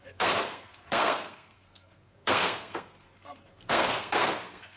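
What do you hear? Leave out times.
Semi-automatic pistols fired by several shooters on a firing line.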